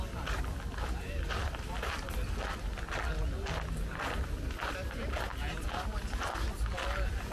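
Footsteps of someone walking at a steady pace, about two steps a second, with other people's voices talking in the background.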